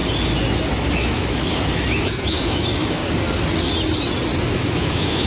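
Several birds chirping and calling in a large walk-through aviary: short, high calls, some jumping in pitch, over a steady low background rumble. The sound cuts off just before the end.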